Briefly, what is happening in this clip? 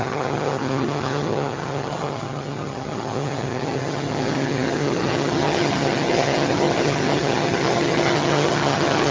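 Dirt late model race cars' V8 engines racing around a dirt oval, the sound swelling and fading as the cars pass.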